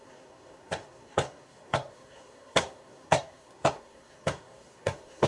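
A mallet striking a paint-covered canvas panel on a table: about nine sharp taps, roughly two a second.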